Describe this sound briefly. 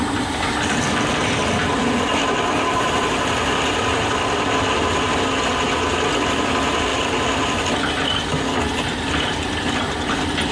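Drill press motor running steadily while the bit drills into a metal part held in a drill press vise.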